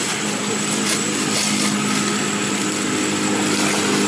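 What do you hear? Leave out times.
A motor vehicle engine running steadily at a distance.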